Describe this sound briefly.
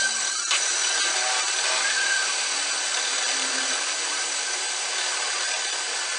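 Milling machine drilling into a metal camlock back plate with a twist drill.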